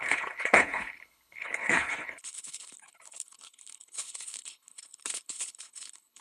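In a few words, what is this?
plastic mailer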